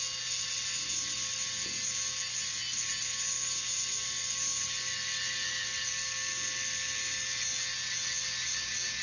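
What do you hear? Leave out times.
Podiatry electric nail drill with a rotary burr running in a steady, high-pitched whine as it grinds down thickened, fungus-infected toenails.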